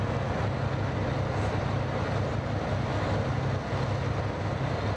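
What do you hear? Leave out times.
BMP-2 infantry fighting vehicle's diesel engine running loud and steady, close by.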